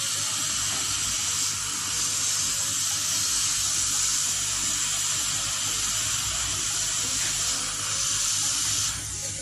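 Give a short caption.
Hot air rework station blowing a steady hiss while an 8-pin software (flash) chip is reflowed back onto a set-top box board.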